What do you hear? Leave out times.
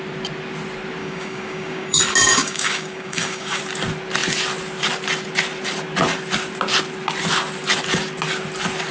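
Plastic spatula stirring a dry mix of corn flour and sunflower seeds in a stainless steel bowl.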